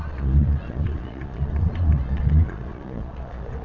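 Outdoor ballfield ambience: faint voices calling out across the field over irregular low rumbling surges, like wind buffeting the microphone.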